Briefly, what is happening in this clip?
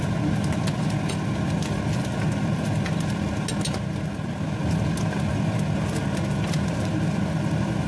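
A steady low hum, with light crackling from ground meat frying in a pan as it is stirred with a wooden spoon.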